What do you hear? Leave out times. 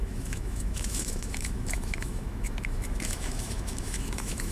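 Scattered small clicks and rustles of hands uncapping a Sharpie marker, writing measurements on a paper card and capping the marker again, over a low steady rumble.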